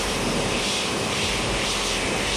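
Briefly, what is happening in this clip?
Pressure washer running: the steady hum of its pump under the loud hiss of the water jet blasting mud off a car's body.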